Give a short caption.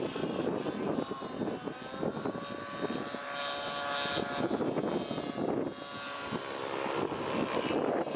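Nitro engine of an Outrage Velocity radio-controlled helicopter running hard in aerobatic flight, with the whoosh of its rotor blades. The engine pitch slides up and down and the sound swells and fades as the helicopter manoeuvres.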